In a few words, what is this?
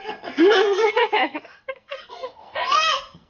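child laughter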